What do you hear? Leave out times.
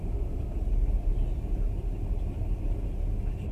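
Passenger train running steadily, a continuous low rumble of wheels on rails heard from inside the carriage, with a few faint clicks.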